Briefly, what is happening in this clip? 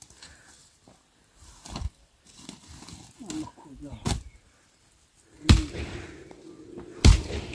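A long-handled hand tool chopping at the woody base and roots of a dry shrub to cut firewood.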